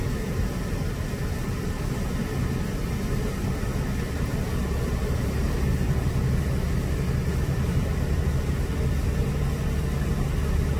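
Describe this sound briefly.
Truck engine and road noise heard inside the cab while driving on the highway: a steady low drone.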